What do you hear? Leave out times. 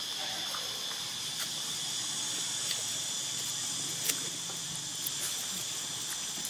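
Steady high-pitched chorus of insects, unbroken throughout, with a few faint short ticks now and then.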